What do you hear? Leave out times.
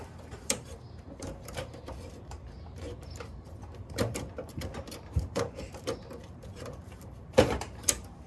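Irregular clicks and knocks of hard plastic and sheet-metal parts being handled inside an open server case, as the blue push-pin retainers and card bracket are pushed and pulled.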